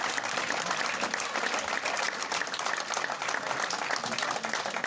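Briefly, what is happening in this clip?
Audience applauding: many hands clapping densely at a steady level.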